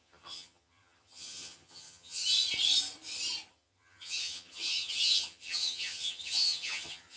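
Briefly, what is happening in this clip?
Cow being milked by hand.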